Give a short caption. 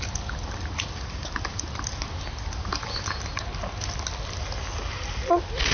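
Hens clucking.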